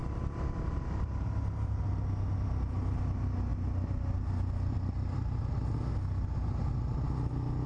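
Motorcycle engine running at a steady, even pitch while riding, heard from on board the bike.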